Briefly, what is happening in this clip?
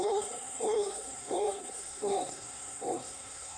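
Mantled howler monkey calling.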